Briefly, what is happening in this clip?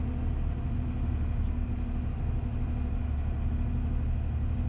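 Valtra tractor's diesel engine running at a steady, unchanging speed, heard as a loud low drone from inside the cab while the tractor compacts a grass silage clamp with a front-mounted silage distributor.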